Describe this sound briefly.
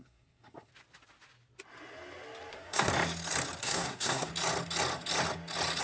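A turning tool cutting into a red oak blank spinning on a wood lathe, a rasping scrape over the lathe motor's steady hum.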